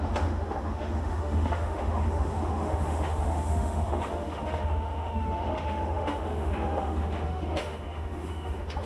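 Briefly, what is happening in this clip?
Heavy eight-wheeled armoured vehicles' diesel engines running with a steady low drone as they roll onto steel pontoon bridge sections, with repeated metallic clanks and knocks and a few high metal squeals.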